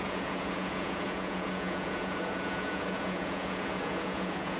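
A stationary train's onboard machinery running with a steady, loud drone and a low hum.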